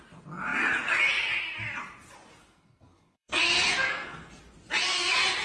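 Cats fighting, yowling and screeching: one long screech about half a second in, then after a short break two more loud bursts.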